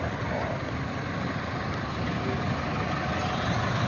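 Ford Model A's four-cylinder engine running at low speed as the car drives slowly past, growing a little louder as it comes closer.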